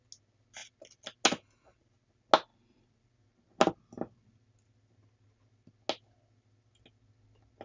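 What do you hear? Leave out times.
Irregular sharp clicks and taps of small phone parts (circuit boards, flex-cable connectors, brackets) being set down and pressed into a Samsung Galaxy S25 FE's metal frame during reassembly.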